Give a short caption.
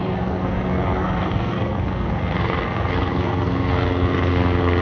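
A high-wing single-engine light plane passing overhead, its propeller engine running with a steady note.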